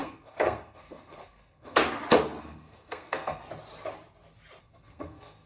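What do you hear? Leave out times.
Skateboard ollies on a wooden floor.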